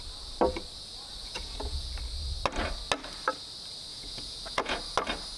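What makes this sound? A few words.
wood chopping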